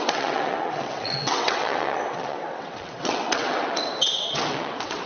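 Squash rally: the ball cracking off rackets and the court walls, about eight hits, each ringing in the enclosed court, with brief squeaks of shoes on the hardwood floor between them.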